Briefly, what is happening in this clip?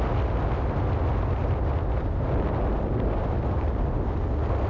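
Strong sea wind buffeting the microphone with a steady, heavy low rumble, over the rushing wash of choppy waves against a rocky seawall.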